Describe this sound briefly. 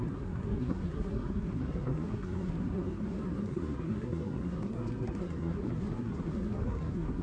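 Motorboat engine running steadily.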